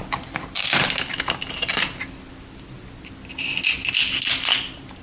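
Kitchen shears cutting through the shell of a cooked king crab leg: crunchy cracking snips in several bursts, one with a short squeak near the middle, and a few sharp clicks of the blades near the end.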